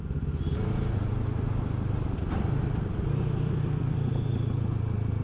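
Motorcycle engine running steadily while riding, with a continuous low hum and road noise.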